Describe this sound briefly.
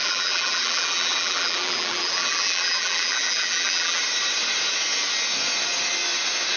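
CNC laser cutter cutting sheet steel: a steady high hissing from the cutting head, with a few steady high whining tones running through it.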